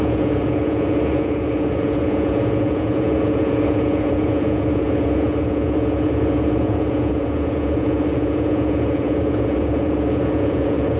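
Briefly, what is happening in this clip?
German ICE high-speed train running steadily, heard from the driver's cab.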